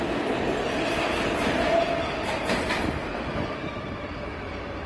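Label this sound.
subway train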